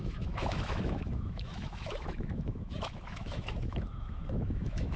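Wind buffeting the microphone in a steady low rumble, with water splashing and slapping as a hooked striped bass thrashes at the surface beside the kayak.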